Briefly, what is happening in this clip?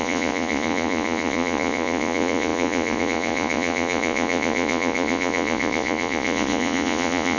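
Beko washing machine spinning with its transit bolts still in, the locked drum shaking the whole cabinet in a fast, steady rattling and hammering that grows slightly louder. The machine walks on the floor as it shakes.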